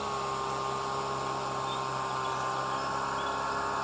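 Boat outboard motor running steadily, its hum sinking slowly in pitch.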